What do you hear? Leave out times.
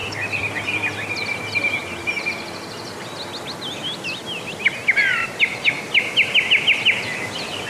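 Several small birds singing and calling, a busy mix of short chirps and whistles.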